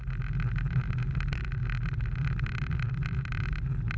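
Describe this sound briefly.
Wind and road noise picked up by a bike-mounted action camera riding in a road-race pack: a loud, steady low rumble with a hiss of tyres on asphalt.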